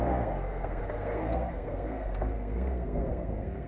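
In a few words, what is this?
car engine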